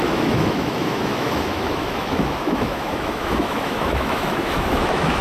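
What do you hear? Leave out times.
Choppy sea sloshing and splashing around a sit-on-top kayak and breaking against rocks, with scattered sharp splashes and wind buffeting the microphone.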